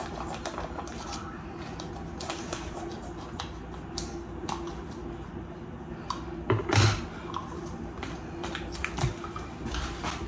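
Crinkling and rustling of a foil-and-plastic cheese sauce packet being handled and cut open with scissors, with many small clicks and one sharp, much louder snap about six and a half seconds in.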